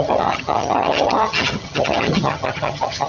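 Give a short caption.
Red fox giving a rapid, broken chatter of short calls during play with a cat.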